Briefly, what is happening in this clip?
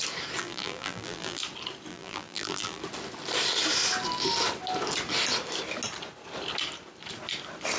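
Close-up eating sounds: chewing of braised pork ribs and aged kimchi, with frequent light clicks of chopsticks and spoons against dishes.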